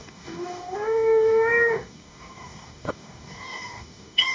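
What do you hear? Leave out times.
Domestic cat meowing over and over.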